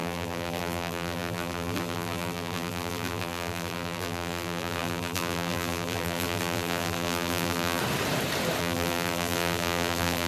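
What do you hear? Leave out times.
Heavy rain mixed with hail pelting down, growing steadily louder.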